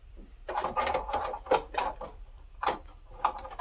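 Rapid clicks, scrapes and rattles of a Tesla M40 card and its riser being worked into the slot of a Dell PowerEdge R730 server chassis, metal and plastic knocking as the card is lined up. The clatter starts about a second in after a near-silent moment.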